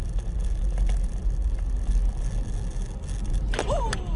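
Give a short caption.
Steady low engine and road rumble of a car driving on a snowy road, picked up inside the cabin by a dashcam.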